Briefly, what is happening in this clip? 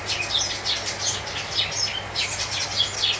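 Sparrows chirping busily, laid over a steady hiss of analog-TV static white noise.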